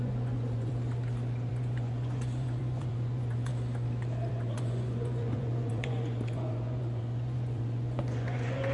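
Celluloid-style table tennis ball clicking sharply off bats and table, a few irregularly spaced hits, over a steady low hum. A brief swell of crowd noise comes near the end.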